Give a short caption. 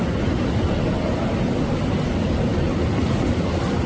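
Steady low background rumble and hiss with no distinct events.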